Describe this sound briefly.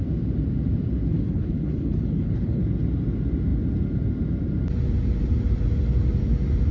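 Airliner cabin noise at a window seat.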